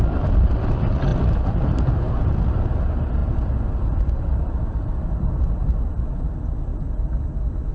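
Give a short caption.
In-cabin road and engine noise from a car driving at speed on a highway.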